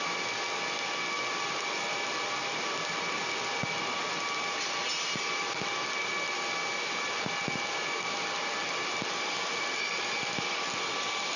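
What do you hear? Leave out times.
Welding equipment running: a steady hissing noise with a high, steady whine through it.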